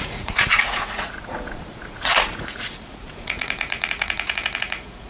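A camera's control dial being turned to adjust the ISO: a few separate handling clicks, one louder click about halfway through, then a fast, even run of small detent clicks, about fourteen a second, for over a second.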